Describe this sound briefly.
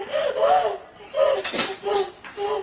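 A woman's high-pitched wordless cries, rising and falling in short broken sounds.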